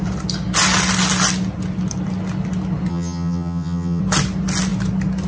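A table knife scraping soft butter across a slice of bread, one longer scrape about half a second in, then a few light clicks and handling sounds as the slices are moved. A steady low hum runs underneath.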